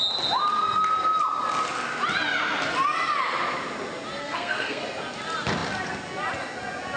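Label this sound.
volleyball game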